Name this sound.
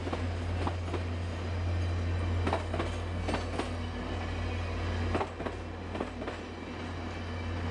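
passenger train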